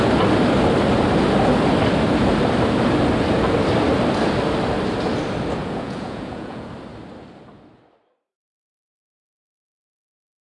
Bockenheim, Frankfurt am Main, Deutschland - frankfurt, fair, hall 9, moving staircases
Inside the fair hall 9. The sound of a big 4 level high double moving staircase rolling empty in the early morning hours.
soundmap d - topographic field recordings and social ambiences
Germany, 23 March 2012, ~07:00